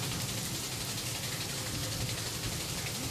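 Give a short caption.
Welded-steel overshot water wheel turning, with its step-up gear and generator running: a steady low mechanical hum over the even rush of falling water.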